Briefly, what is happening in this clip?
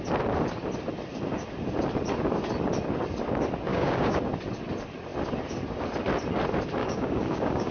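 LNER A4 Pacific steam locomotive 60009 running along the line, heard from beside its cab, a steady rush of noise broken by irregular clatter from the wheels and track.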